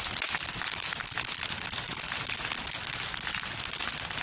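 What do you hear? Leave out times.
Wood fire crackling.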